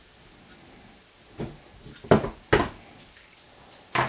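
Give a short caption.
Scattered sharp clicks and knocks from work on a switching power-supply circuit board: flush cutters snipping component leads and the board being handled and turned over on the bench.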